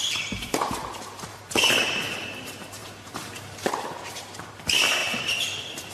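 Tennis ball struck with rackets during a baseline rally: several sharp hits about a second or more apart, some followed by a short high-pitched squeal.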